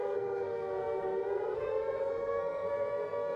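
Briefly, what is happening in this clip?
Civil-defence-style siren wailing as an emergency warning alarm, two close tones sounding together.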